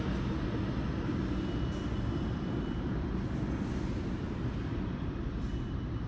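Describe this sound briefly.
Lexington Avenue local subway train running on the station track: a loud, steady rumble of wheels and motors, with a faint high squeal a few times.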